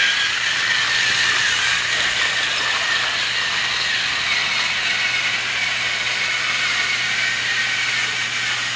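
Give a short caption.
Battery-powered TrackMaster toy train running on plastic track: a steady rattling whir of its small motor and gears, with a whine that wavers slightly in pitch.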